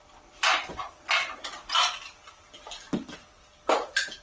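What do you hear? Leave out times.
Irregular clicks and knocks of handling: an air-pump hose and its plastic fittings being fiddled with and pushed together.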